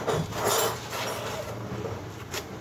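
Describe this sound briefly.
PVC electrical conduit being worked by hand with a hand tool.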